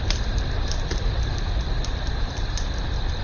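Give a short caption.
Campfire crackling: irregular small pops over a steady hiss.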